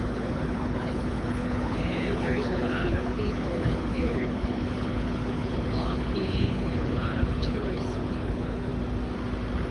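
Busy city street ambience: a steady low hum and traffic noise with the scattered chatter of passers-by.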